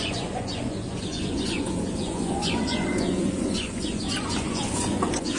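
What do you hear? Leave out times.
Small birds chirping: many quick, high chirps that slide downward, scattered throughout, over a faint low hum.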